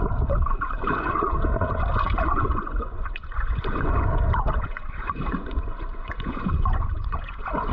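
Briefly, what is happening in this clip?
Water gurgling and sloshing over the microphone, the muffled sound of a camera held underwater. It keeps going without a break.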